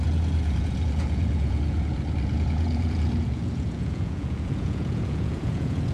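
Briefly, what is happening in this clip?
Heavy engines of lifted mud trucks on oversized tyres running steadily under load while wading through deep muddy water.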